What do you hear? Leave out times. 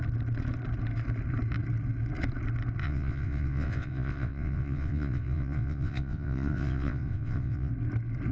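Mountain bike descending a rocky dirt trail, heard through an action camera mounted on the rider or bike: a steady low drone of wind and tyre rumble, with frequent small clicks and rattles as the bike goes over stones.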